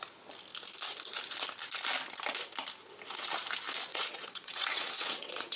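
A foil Match Attax trading card packet being torn open and crinkled by hand, in irregular crackles that are loudest about one and a half seconds in.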